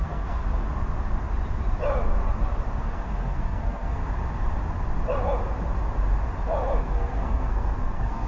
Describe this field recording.
22:58 Brno, Lužánky - park ambience, winter night, (remote microphone: AOM5024HDR | RasPi2 /w IQAudio Codec+)